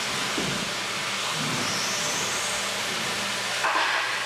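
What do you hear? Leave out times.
Electric RC buggies running on an indoor dirt track: a steady high whir.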